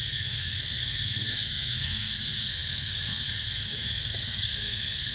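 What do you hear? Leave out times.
Steady, high-pitched chorus of insects, unbroken and even in level, over a faint low rumble.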